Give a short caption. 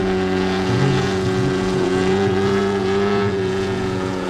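Hornet HE125 125cc petrol engine and 29x12-inch propeller of a Carbon Cub Superlight RC model plane running in flight.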